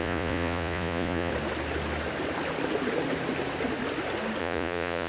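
Steady rush of flowing river water, with a low hum under it for the first two seconds or so.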